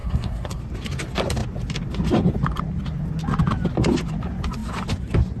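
A few soft clicks and taps of a charging cable and its plastic USB plug being handled over a desk, the loudest about three and a half seconds in, over a low steady hum.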